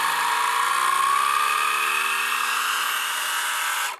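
The electric motor of a Kyosho Half 8 RC starter box running on a battery pack, with a loud whine that rises slowly in pitch as it spins up, then cuts off suddenly about four seconds in. The motor is burnt out and smoking as it runs.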